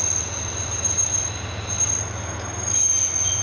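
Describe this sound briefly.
KiHa 40 series diesel railcar pulling in and stopping.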